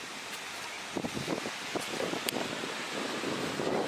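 Wind blowing over the microphone outdoors: a steady rush that turns into stronger, uneven gusts about a second in.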